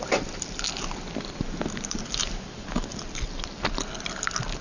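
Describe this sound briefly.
A person biting into and chewing a hamburger, heard as irregular short wet clicks and smacks of the mouth.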